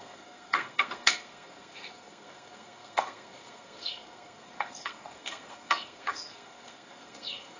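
Utensil tapping and scraping against a plastic container and plate as rice is spooned out, a scatter of short sharp clicks in two clusters. A bird gives a couple of short, high, falling chirps.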